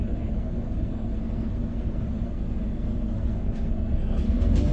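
Scania OmniCity city bus's diesel engine heard from inside the passenger cabin. It runs with a steady low hum, then rises in pitch and gets louder near the end as the bus pulls away.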